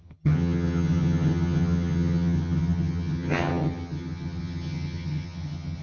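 A vehicle engine running close by, starting abruptly under half a second in and fading gradually over the last few seconds. About three and a half seconds in there is a short hiss.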